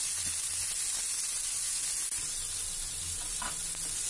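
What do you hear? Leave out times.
Chopped onions and cumin seeds sizzling steadily in hot oil in a metal frying pan as they are sautéed until soft. A steel ladle stirs them.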